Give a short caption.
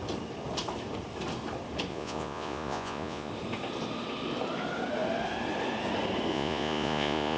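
Subway train at a station platform pulling away.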